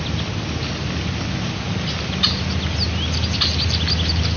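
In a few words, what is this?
footsteps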